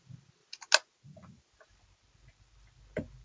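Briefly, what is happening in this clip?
A few faint, sharp clicks scattered over low rumbling noise, picked up by the open microphones of a video call.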